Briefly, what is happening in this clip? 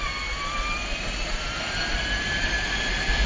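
Go-kart driving at speed.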